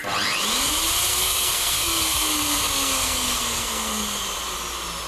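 Makita plunge router switched on with a click, its motor spinning up with a rising whine and then running at high speed. Toward the end the loudness eases off and the whine sinks in pitch, as the motor winds down.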